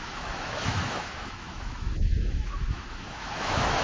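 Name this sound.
ocean waves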